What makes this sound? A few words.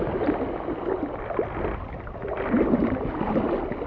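river, fly reel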